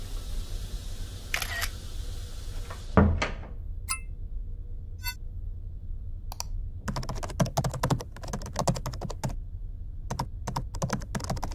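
A steady hiss that ends with a thump about three seconds in. Then a few separate clicks and a fast run of typing on a computer keyboard.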